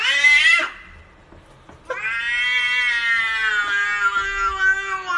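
Domestic cat meowing: a short meow rising in pitch that ends about a second in, then one long drawn-out meow of over three seconds that drops in pitch at its end.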